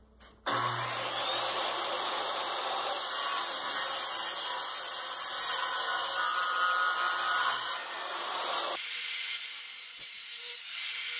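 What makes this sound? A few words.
circular saw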